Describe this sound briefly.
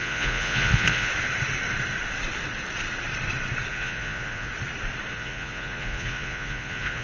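Whitewater rushing steadily around a kayak running a rapid, with a few sharp splashes from paddle strokes hitting the water.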